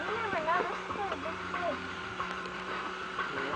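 Electric fishing reel motor running steadily with a humming whine as it winds in line against a hooked fish, with faint voices over it in the first half.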